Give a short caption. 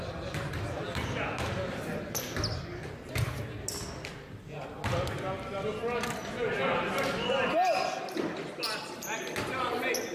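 A basketball bouncing on a hardwood gym floor, echoing in a large hall, with players' voices calling out.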